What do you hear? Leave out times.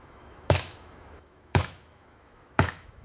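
Metal pipe tamper pounded down into earth fill at the crown of an earthbag dome, compacting the last bucket of fill.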